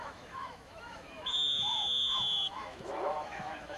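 A referee's whistle sounds one steady, high blast of about a second, over crowd murmur.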